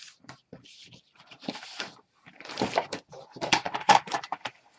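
Kraft paper rustling and sliding as it is handled and smoothed. In the second half come a quick run of light clicks and taps as the paper is moved about.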